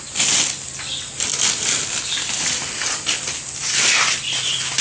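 Soft, scattered rustling and handling of plastic-bagged clothing, with a faint low steady hum joining about one and a half seconds in.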